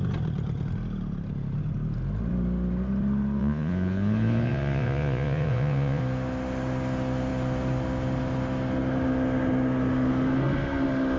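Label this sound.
outboard motor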